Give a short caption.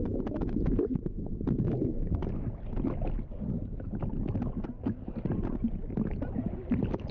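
Sea water sloshing and gurgling over a camera held at the waterline, muffled and low, with sharp splashes now and then as small waves wash over it.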